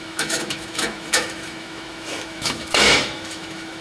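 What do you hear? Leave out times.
A few sharp knocks over a faint steady hum.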